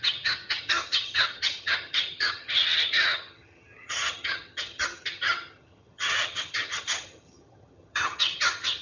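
Cockatiel chattering in rapid strings of short chirps, about four a second, coming in four bursts with short pauses between them.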